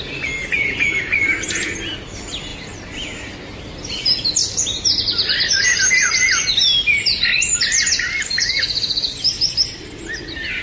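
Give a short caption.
Wild songbirds singing in a spring chorus: overlapping chirps and whistled phrases.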